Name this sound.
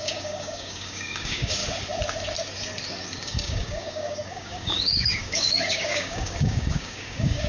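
dove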